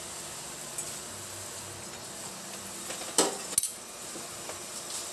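Metal kitchenware clanking: a couple of loud, sharp clanks about three seconds in, with a few lighter clicks, over a steady hiss.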